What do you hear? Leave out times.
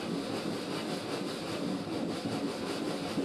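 Cast-iron coffee grinder part rubbed back and forth on sandpaper laid flat, a steady gritty scraping as its base is ground level.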